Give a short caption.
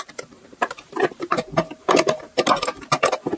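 Light metal clicks and clinks from a small steel pulley, washers and nut being fitted onto a servo motor's keyed shaft, with the nut being threaded on by hand.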